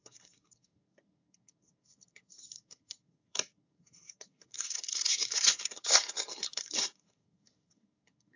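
A 2016 Donruss Optic baseball card pack's wrapper being torn open, a crinkly rip of about two seconds past the middle, after a few light clicks of cards being handled.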